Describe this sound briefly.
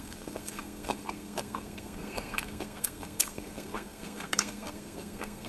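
Close-miked chewing of a shrimp and lettuce fresh spring roll: crisp lettuce crunching and wet mouth clicks, coming irregularly. A steady low hum runs underneath.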